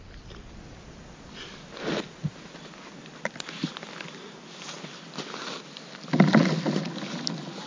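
Close rustling and handling noises as a gloved hand moves a yellow jacket lying in the snow next to the camera, with scattered small clicks and knocks. The loudest rustle comes about six and a half seconds in, as the jacket is gathered up.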